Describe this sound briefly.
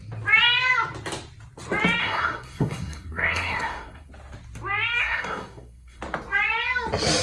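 An 18-and-a-half-year-old cat meowing over and over: one long drawn-out meow.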